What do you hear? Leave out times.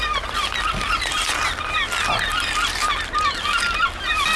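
A flock of birds calling.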